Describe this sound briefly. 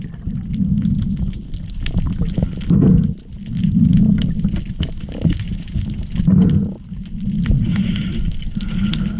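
Water sloshing and gurgling around a camera held at the water's surface.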